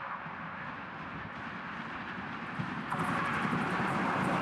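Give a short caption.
Passenger train hauled by a ChS4 electric locomotive approaching and passing close by.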